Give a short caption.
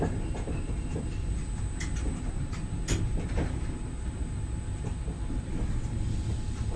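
MI84 electric multiple unit heard from the driver's cab, rolling slowly with a steady low rumble. Irregular clicks and knocks come from the wheels running over rail joints and points.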